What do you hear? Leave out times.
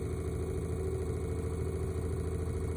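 Edison Model 1893 "Window Back" iron-clad DC battery fan running.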